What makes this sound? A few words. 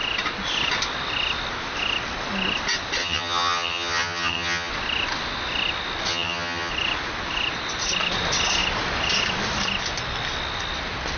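cricket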